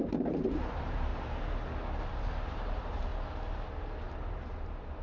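Steady low rumble of idling heavy tow-truck diesel engines. Just under a second in, a wooden cribbing block scrapes onto the transporter's wooden deck.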